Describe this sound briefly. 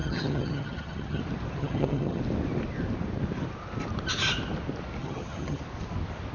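Wind rumbling on the microphone, with a bird giving short calls.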